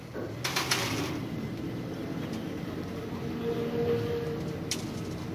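A car engine running at a steady idle, with a short hiss about a second in.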